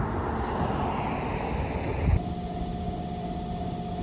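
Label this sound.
vehicle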